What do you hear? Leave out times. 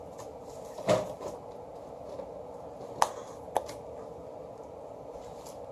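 Steady room hum with about a dozen scattered sharp taps and slaps of hands striking each other and the chest while signing in sign language.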